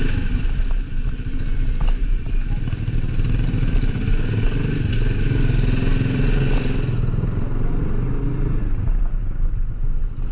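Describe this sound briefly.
Motorcycle engine running steadily while being ridden, with a constant low drone and road rumble.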